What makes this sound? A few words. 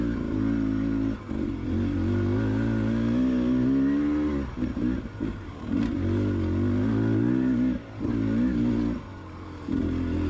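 dirt bike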